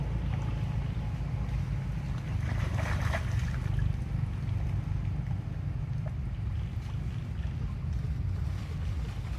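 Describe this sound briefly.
Steady low rumble of wind buffeting the microphone.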